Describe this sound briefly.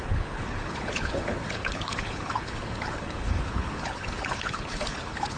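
Hands rinsing and sloshing in shallow lake water at the shore: small splashes and drips, with low wind rumble on the microphone.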